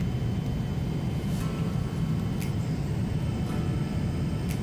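Steady low rumble of an airliner cabin in flight: jet engine and airflow noise, constant and unchanging.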